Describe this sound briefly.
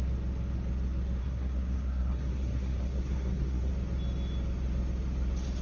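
Car interior noise while driving: steady low engine and road rumble.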